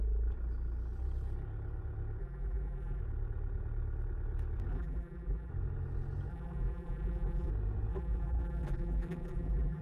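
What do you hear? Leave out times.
Car engine and road noise heard from inside the cabin while driving.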